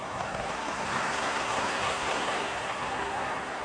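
Model railway train running on the track, a steady whirring noise of its motor and wheels on the rails.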